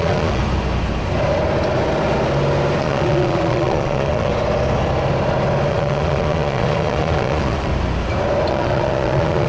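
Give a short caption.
Six-wheel-drive off-road trial truck's engine running under load as it crawls over rough ground.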